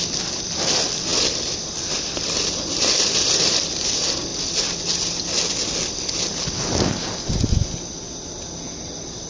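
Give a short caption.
A steady high-pitched insect chorus.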